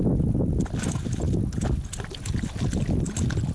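A hooked fish splashing and thrashing at the water's surface beside a kayak, in a run of irregular splashes, with wind buffeting the microphone.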